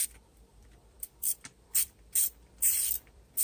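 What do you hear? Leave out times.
Small hand ratchet with a T15 Torx bit clicking in irregular bursts as it backs out the clock spring's retaining screws.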